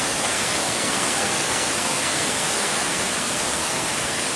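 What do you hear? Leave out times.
Wind blowing steadily: an even, constant rushing hiss.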